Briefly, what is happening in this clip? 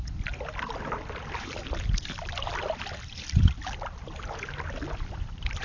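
Kayak paddling: the paddle blade swishing through the water and dripping.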